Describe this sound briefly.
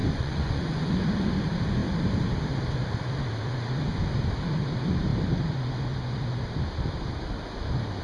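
Ocean surf washing in steadily, with wind buffeting the microphone and a low wavering hum underneath that steps up and down in pitch.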